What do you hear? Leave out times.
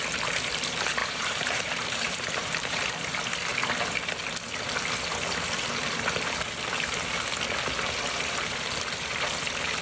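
Fish frying in hot oil heated to about 375°F: a loud, steady sizzle full of fine crackles.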